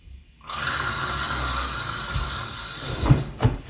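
A bed duvet being flapped up into the air, two quick heavy whooshes of air near the end, over a steady background hiss and low hum.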